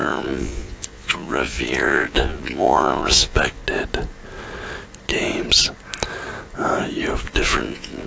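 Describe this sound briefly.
A man whispering close to the microphone, with a few sharp clicks between phrases.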